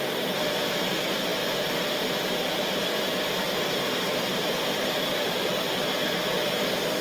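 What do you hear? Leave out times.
Glassblower's gas bench torch burning steadily: a loud, even rushing noise that does not change.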